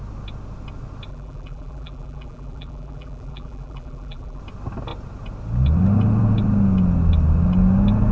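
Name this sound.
car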